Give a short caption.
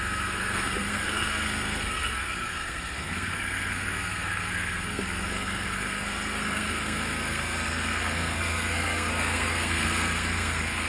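Can-Am quad's V-twin engine running steadily at low riding speed, its pitch shifting as the throttle changes.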